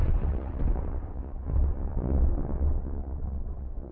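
Thunder rumbling and rolling, swelling a few times as it slowly dies away.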